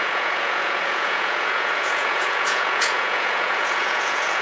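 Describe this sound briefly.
Milling machine running steadily while cutting teeth in a steel pinion blank.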